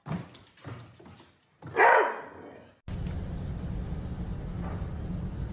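Dog barking once, loudly, about two seconds in, after a few quick clicks and knocks. From about three seconds in, a steady low hum.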